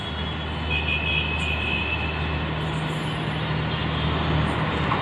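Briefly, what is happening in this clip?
Express train approaching at speed through a station without stopping; its rumble with a low steady hum grows steadily louder as the locomotive nears.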